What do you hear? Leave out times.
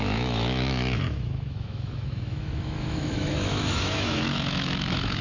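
Quad bike (ATV) engine revving up and falling back again and again under throttle.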